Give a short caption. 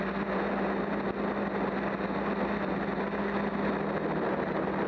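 Electric motors and propellers of a home-built quadcopter running steadily in flight: a constant hum with a rushing noise over it, the pitch barely changing.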